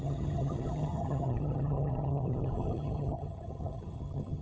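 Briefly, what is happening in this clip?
Underwater sound picked up through a scuba diver's camera housing: a steady muffled rumble of water noise.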